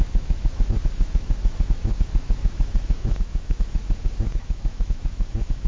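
Steady low rumbling background noise with a fast, uneven flutter, with no distinct clicks or other events standing out.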